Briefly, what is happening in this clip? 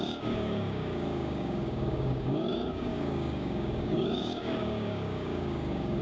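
Ford Mustang GT's V8 exhaust, with a Cobra Sport H-pipe centre section in place of the resonators, being revved over and over from idle.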